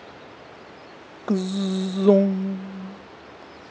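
A man's voice imitating a bumblebee: one held, buzzing 'zzzz' on a steady pitch, starting about one and a half seconds in and lasting under two seconds, over faint steady forest background.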